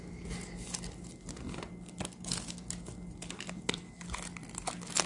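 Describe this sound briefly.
Clear plastic shrink-wrap being torn and peeled off a small product box by hand, crinkling and crackling in quick irregular bursts.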